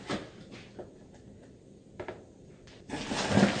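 A cardboard box being opened by hand: a few faint clicks and scrapes, then a rustle of cardboard and packing near the end.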